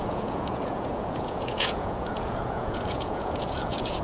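Small knife and onion handling sounds as onion pieces are cut and pushed onto a wooden skewer: faint scrapes and clicks, a sharper click about two seconds in and another near the end, over a steady low rush.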